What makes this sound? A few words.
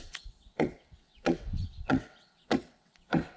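axe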